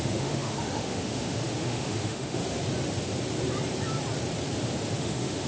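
Steady rushing of water tumbling over rocks in a small stream cascade into a pool.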